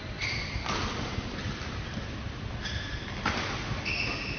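Badminton rally: four sharp racket strikes on the shuttlecock, most followed by brief high squeaks of court shoes on the court mat, over a steady low hum in the hall.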